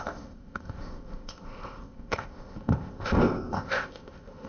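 Metal tools and parts clinking and knocking as a combination wrench is picked up and fitted to the bolts of a pressure washer pump. Several separate clinks, the loudest two about two and a half and three seconds in.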